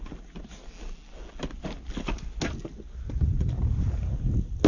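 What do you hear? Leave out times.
Scattered clicks and light knocks as fishing gear and a metal cookie tin are handled on a plastic kayak, over an uneven low rumble.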